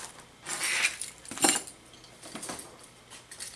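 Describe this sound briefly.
A plastic crate and school supplies being set down and unpacked on a table.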